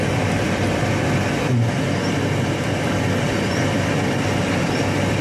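A steady mechanical hum and hiss runs throughout, with a few faint, short rising peeps from quail chicks in the second half.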